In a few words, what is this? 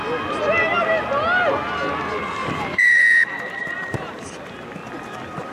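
whistle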